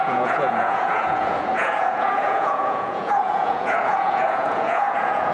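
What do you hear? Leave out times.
A dog barking and yipping repeatedly, with people's voices in the background.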